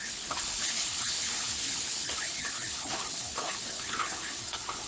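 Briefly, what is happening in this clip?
Noodles sizzling as they are stir-fried on a flat-top griddle, with metal spatulas scraping and clinking against the griddle several times.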